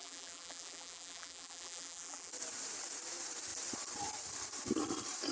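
Steady rain falling, a continuous even hiss of drops, with a few louder sounds breaking in about four and a half seconds in.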